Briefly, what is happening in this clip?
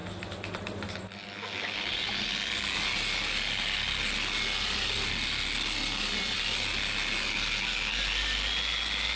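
Electric car polisher with a foam pad running on a car's painted bonnet. A few clicks as it is set on the panel.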